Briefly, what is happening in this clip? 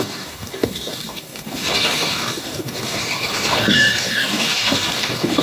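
Several goats bleating over and over at feeding time, the calls coming one after another and sometimes overlapping. A few sharp knocks fall between them.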